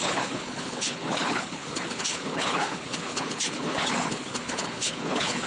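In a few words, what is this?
forging hammer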